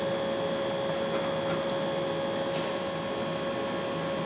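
A steady electrical hum made of several constant tones, with a couple of faint soft clicks about a half and two and a half seconds in.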